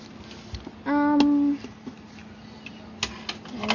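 A child's voice holding one steady note for under a second, about a second in, with a click in the middle of it. Light taps follow, and a short falling vocal sound comes just before the end, over a faint steady low hum.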